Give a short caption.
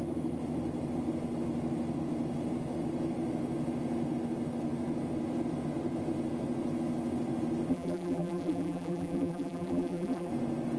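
Steady, unchanging drone of a jet airliner's engines and air noise inside the cabin during the climb after takeoff, with a constant low hum.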